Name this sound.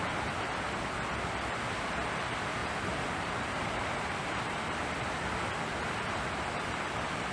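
noise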